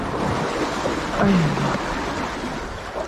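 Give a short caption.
Sea surf washing over shoreline rocks.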